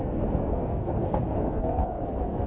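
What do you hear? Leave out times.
A moving vehicle rumbling along a rural road, heard from on its roof with wind buffeting the microphone. The sound is a loud, steady, low rumble.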